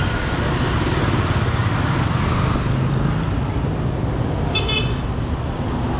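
Busy street traffic, mostly motorbike engines running past steadily, with a short horn beep about four and a half seconds in.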